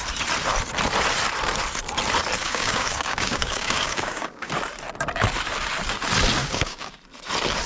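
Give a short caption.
Footsteps crunching through snow, steady walking with a couple of brief pauses.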